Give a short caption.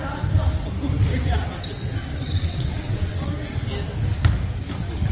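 Basketball bouncing on a hardwood gym floor, with indistinct chatter from players and spectators echoing around a large hall.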